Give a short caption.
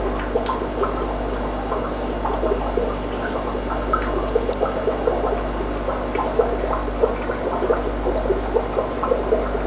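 Aquarium water bubbling and trickling steadily over a constant low hum, the sound of the tank's equipment running.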